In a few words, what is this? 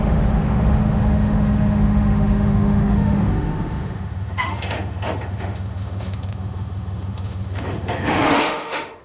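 car interior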